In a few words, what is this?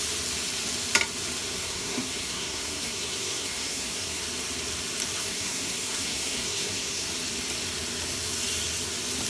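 frying food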